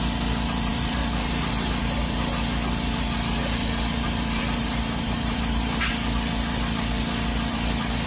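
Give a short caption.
Air spray gun hissing steadily as paint is sprayed, with an air compressor motor running underneath.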